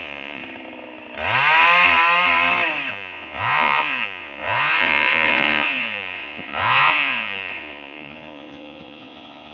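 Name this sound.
chainsaw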